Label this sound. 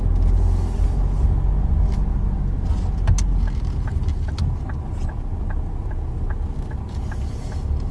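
vehicle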